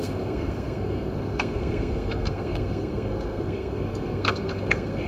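A few light, scattered clicks and ticks over a steady low hum. The two loudest clicks come around four and a half seconds in.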